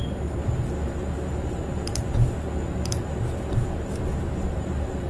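A few faint, sharp computer mouse clicks, about two and three seconds in and again near the end, over a steady low hum.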